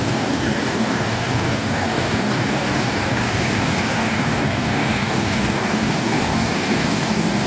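A small engine running steadily under a broad rushing noise. Its low hum grows a little stronger in the second half.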